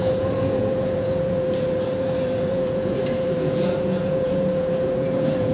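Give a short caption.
Steady machine hum in a machine shop, one unbroken held tone over a low rumbling noise.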